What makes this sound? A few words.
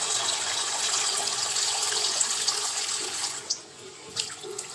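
background noise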